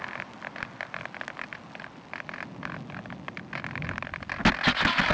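Audio from the plane's onboard video link as the small Teksumo FPV flying wing glides in with its motor off, a faint crackle and clicking. About four and a half seconds in it touches down and skids on its belly across the ground, a sudden loud rush of scraping and thumps that lasts a second or so.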